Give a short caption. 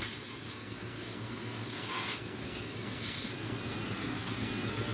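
Submerged arc welding equipment running.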